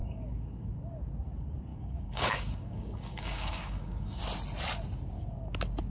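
A mesh butterfly net is swung down onto low leafy plants. There is one sharp swish about two seconds in, then softer rustling of net and leaves twice, and two short clicks near the end.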